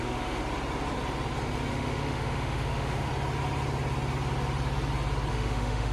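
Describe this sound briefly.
Diesel engine of a 2022 Pierce Velocity fire pumper idling steadily with a deep, even hum.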